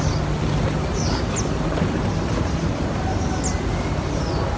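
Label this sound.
bird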